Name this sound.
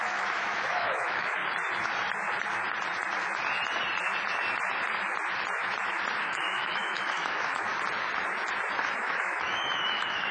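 applause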